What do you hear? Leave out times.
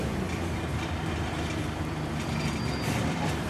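Scania N94UB single-deck bus heard from a passenger seat inside: its engine running with a steady low hum that rises and falls gently in pitch, with a few light rattles of the interior.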